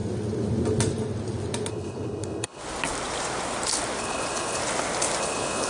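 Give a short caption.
Pine branches and needles rustling, with scattered snaps and knocks, as a climber moves up through a pine tree.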